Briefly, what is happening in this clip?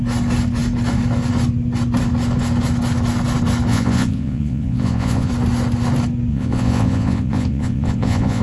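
Paintbrush bristles scrubbing and brushing over stretched canvas, blending acrylic paint with light, repeated strokes. A steady low hum runs underneath.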